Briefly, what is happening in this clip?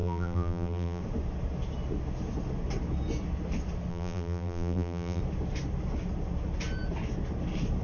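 Alexander Dennis Enviro500 MMC double-decker bus's diesel engine and drivetrain running, heard from inside on the upper deck.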